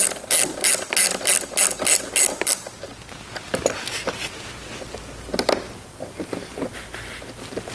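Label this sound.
ratchet wrench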